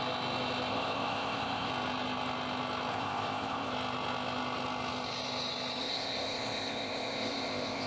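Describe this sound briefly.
Engines running steadily on a concrete paving site.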